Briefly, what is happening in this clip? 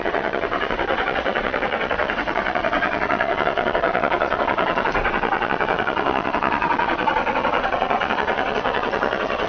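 A long train of large-scale model freight cars rolling along the track.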